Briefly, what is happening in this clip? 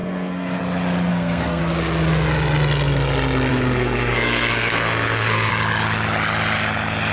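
Rolls-Royce Merlin V12 engines of Spitfire and Hurricane fighters on low flybys, each engine note dropping in pitch as the aircraft passes.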